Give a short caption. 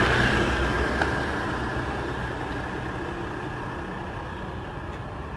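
A road vehicle passing by over steady traffic noise.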